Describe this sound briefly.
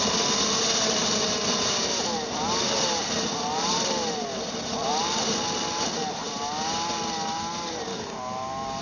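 Motorcycle engine under way, its pitch rising and falling again and again with the throttle and gear changes on a winding road, over a steady rushing noise.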